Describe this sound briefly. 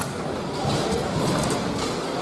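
Foosball play on a Bonzini table: repeated sharp clacks of the ball being struck and of rods and handles knocking. Under them runs a steady murmur of voices in a large hall.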